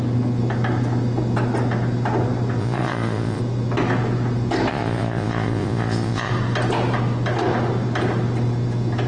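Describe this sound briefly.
Irregular light metallic clicks and knocks as a bolt, spacer, washer and nut are fitted by hand through an aluminium cart-rack upright and truck bumper, with a few louder knocks. A steady low hum runs underneath.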